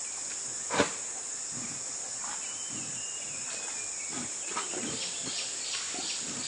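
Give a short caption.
Steady high-pitched drone of insects in tropical forest.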